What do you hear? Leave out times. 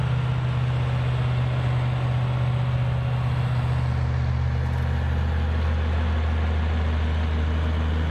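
Large articulated farm tractor's diesel engine running steadily at work.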